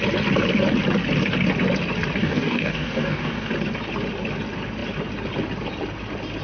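Water running from the tap of a metal water tank into an orange plastic jerrycan as it fills. The flow is a steady pouring noise that slowly grows quieter over the last few seconds.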